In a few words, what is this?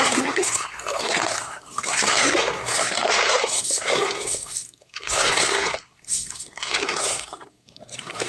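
wading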